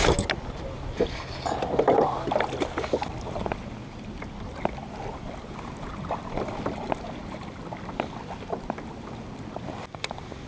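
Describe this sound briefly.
Paddling a plastic kayak on a pond: water moving around the hull and paddle, with scattered small knocks and clicks of gear on the boat.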